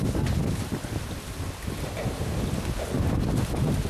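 Wind buffeting the microphone: an uneven low rumble that rises and falls in gusts, strongest about three seconds in.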